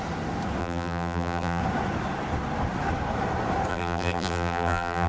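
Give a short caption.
Low-speed city traffic heard from a car following a Ferrari.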